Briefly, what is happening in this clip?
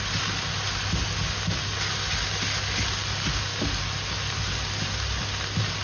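Minced onion and garlic sizzling in a stainless steel skillet as a silicone spatula stirs them, with several soft taps of the spatula against the pan.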